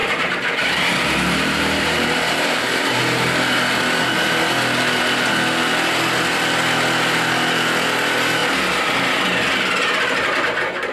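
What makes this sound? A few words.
electric shear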